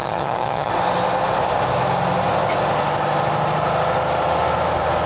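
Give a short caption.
Kenworth semi truck's diesel engine running steadily with tyre noise on a gravel road, heard from inside the cab.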